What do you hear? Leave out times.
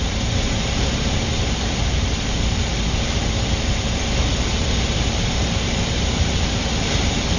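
Cabin noise of a light propeller airplane in flight: the engine and propeller make a steady, loud, deep drone with air hiss over it, unchanging throughout.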